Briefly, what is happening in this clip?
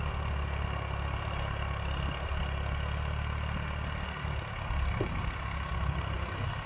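Al-Ghazi tractor's diesel engine running under load while pulling a five-bottom plough, a steady hum that slowly fades as the tractor moves away.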